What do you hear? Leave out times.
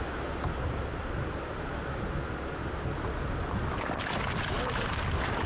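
Honda 125 motorcycle's single-cylinder engine running as it rides a rough track, under an uneven rumble of wind on the microphone, with a few brief knocks.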